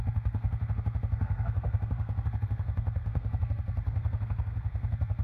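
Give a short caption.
Suzuki KingQuad 750's single-cylinder four-stroke engine running steadily with an even low pulsing exhaust note.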